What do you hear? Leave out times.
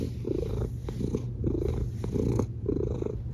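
Domestic tabby cat purring steadily right against the microphone, the purr swelling and fading in a regular rhythm with each breath in and out.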